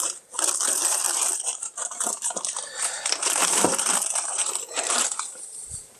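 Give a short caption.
Clear plastic bag crinkling and rustling as hands work it loose from around a drill press, in bursts with short pauses.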